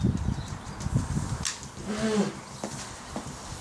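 Smokeless powder from a Winchester steel No. 2 shotshell being lit with a long lighter and burning with a soft hiss, a slow-burning powder. Uneven low rumbling in the first second and a half, and a sharp click about one and a half seconds in.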